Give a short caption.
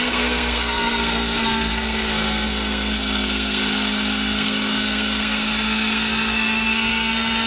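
Aprilia Tuono V4 R's V4 engine running through a full titanium Akrapovic Evo exhaust with a carbon-fibre can, holding a steady cruising note under way.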